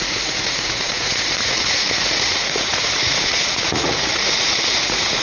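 Ground fountain firework spraying sparks, hissing and crackling steadily with many small pops. One sharper pop comes about three and a half seconds in.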